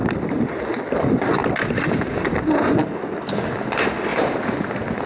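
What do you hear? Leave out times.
Roller hockey play: inline skate wheels rolling on a hard rink floor, with sharp clacks of sticks and puck.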